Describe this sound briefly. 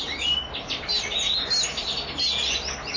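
Fledgling canary chirping during hand-feeding: many short, high chirps in quick runs.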